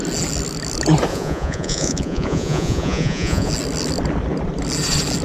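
Shimano TwinPower 4000XG SW spinning reel being cranked on the retrieve, its high whir coming in several short bursts, over a steady hiss of wind and sea.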